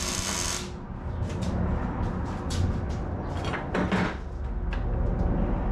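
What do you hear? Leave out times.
Electric arc welder crackling as steel square tubing is tack-welded: several welds with pauses between.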